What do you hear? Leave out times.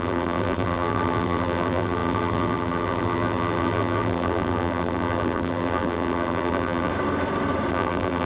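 Honda CB500X's parallel-twin engine running as the motorcycle cruises along a road, over a steady rush of wind and road noise.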